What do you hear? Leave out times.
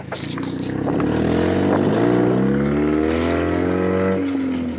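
A 1997 Kia Sephia's four-cylinder engine cold-starts through a straight-piped exhaust.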